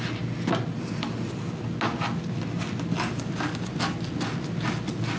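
Deco mesh being bunched and scrunched by hand, a soft rustling with two sharp crinkles about a half and one and a half seconds in and a denser rustle near the end.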